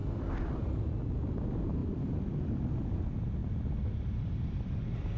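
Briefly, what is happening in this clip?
Aprilia Tuono V4 1100's V4 engine under way, rising in pitch several times as it pulls through the gears, heard under heavy wind buffeting on the microphone at road speed.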